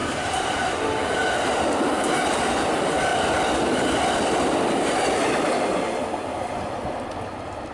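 Amtrak Superliner double-deck passenger cars rolling past close by, wheels running on the rails, with a steady loud rush of train noise that fades from about five and a half seconds in as the last car goes by.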